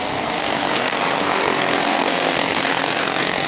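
A pack of champ karts running on the track, their small engines blending into one steady buzz. Two faint clicks stand out over it.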